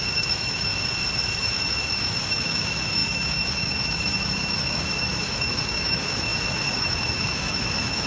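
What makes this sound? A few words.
cicadas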